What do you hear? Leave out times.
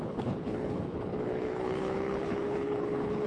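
Motorcycle engine running under way, its note rising and falling with the throttle.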